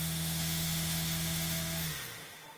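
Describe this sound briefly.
Electric sewing machine running at a steady high speed, stitching through fabric.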